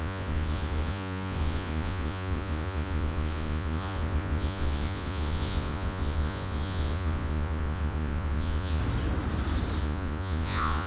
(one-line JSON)
{"title": "Wassertorstraße, Berlin, Germany - U-Bahn reverberation from multiple directions", "date": "2020-11-04 16:39:00", "description": "At this point the different gaps and surfaces of the apartment buildings channel the sound of passing trains in different directions. There are multiple versions all at once. It is like a Picasso cubist painting, but in sound.", "latitude": "52.50", "longitude": "13.41", "altitude": "39", "timezone": "Europe/Berlin"}